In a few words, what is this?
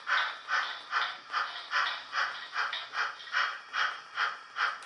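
model steam locomotive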